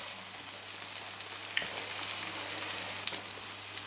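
Butter frying faintly around a folded cheese omelette in a frying pan, a steady fine sizzle with a few faint ticks, over a steady low hum.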